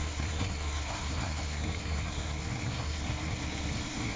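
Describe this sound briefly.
Yanmar mini excavator's small diesel engine running steadily while it digs.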